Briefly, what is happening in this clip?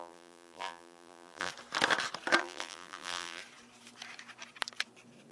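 Handling noise: knocks, rustling and clicks as the camera is jostled and a TV remote is picked up and used.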